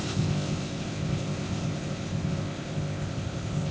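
A Ninja Foodi Grill's fan running with a steady whirring hum and two faint steady tones. The sound cuts off abruptly at the end.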